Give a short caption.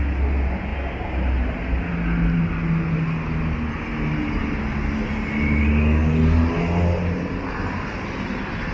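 Road traffic: car engines running and passing.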